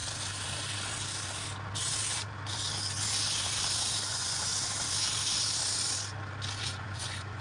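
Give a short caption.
Wood lathe running with a steady low motor hum while abrasive paper hisses against the spinning wood.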